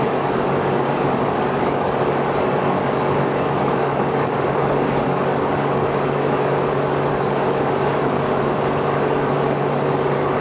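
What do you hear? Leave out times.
Interior running noise of a Suzuki Every kei van with the Auto Gear Shift transmission, heard from the cargo area while cruising at steady speed. A heavy, steady drone from the engine and drivetrain mixes with tyre noise on the wet road, with no gear change.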